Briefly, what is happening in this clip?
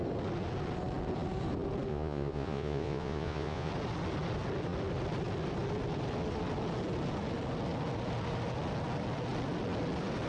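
Honda CBR1000RR's inline-four engine pulling at highway speed, its note faint under heavy wind buffeting on the microphone and climbing slowly in pitch as the bike accelerates.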